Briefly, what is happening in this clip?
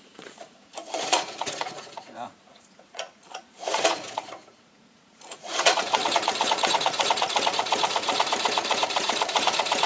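Portable generator's engine running on producer gas from a homemade gasifier: a few brief coughs on the first start attempts.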